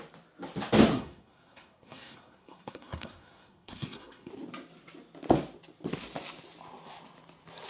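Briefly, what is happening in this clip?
Cardboard boxes and packaging being handled: rustling and sliding of cardboard, with several dull thumps as boxes are knocked and set down on a wooden table.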